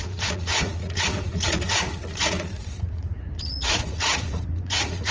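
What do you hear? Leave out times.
Electric drill boring slowly through a drill guide into the cast-iron engine block of a Ford Model A, drilling out a broken head-stud hole for a thread insert.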